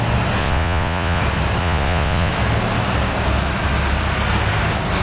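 Electric hair clippers running with a steady buzz as they cut up the back of the head.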